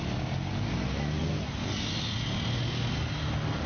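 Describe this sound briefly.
Several motorcycle engines running as the bikes pull away at close range.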